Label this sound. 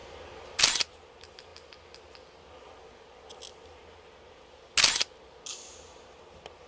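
camera shutter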